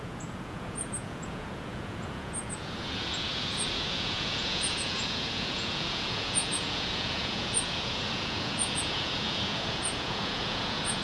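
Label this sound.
outdoor ambience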